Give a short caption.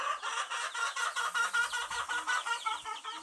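A flock of chickens clucking.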